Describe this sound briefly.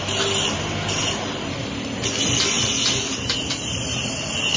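Electric angle grinder with a flap disc sanding the edges and weld seams of a steel tractor blade, a steady high-pitched grinding hiss that rises and falls as the disc is pressed on and eased off the metal.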